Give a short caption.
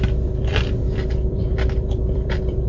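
Bite into and chewing of a tortilla chip loaded with dip: irregular crisp crunches.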